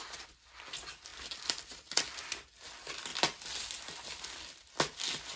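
Bubble wrap crinkling and rustling as a box is unwrapped by hand, with sharp crackles now and then, the loudest about one and a half seconds in and again near the end.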